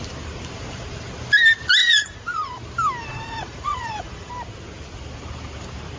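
Goldendoodle puppy yipping twice, sharp and high, about one and a half seconds in, then whining in about four short cries that each slide down in pitch.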